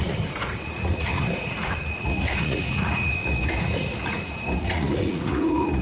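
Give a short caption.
MYZG-100 paper lid making machine running: a continuous mechanical clatter of repeated knocks and clicks from its forming stations, over a steady high whine.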